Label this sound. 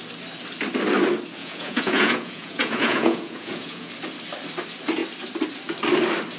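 scraper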